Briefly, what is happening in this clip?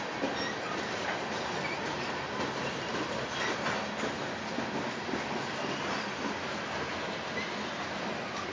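Freight train of tank cars and covered hoppers rolling past close by: a steady, continuous noise of steel wheels running on the rails.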